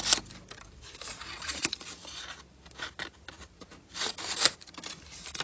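Scissors cutting a folded strip of paper into quarters: a few separate short snips of the blades through the paper, with paper rustling between them as the cut pieces are handled.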